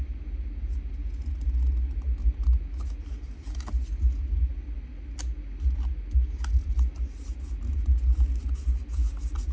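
Cardstock being handled by hand: faint paper rustles and small clicks as a tag is folded and pressed down, over a continuous low, uneven rumble.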